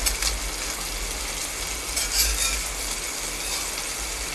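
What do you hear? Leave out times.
Metal spatula stirring fried prawns into a simmering masala gravy in a pan.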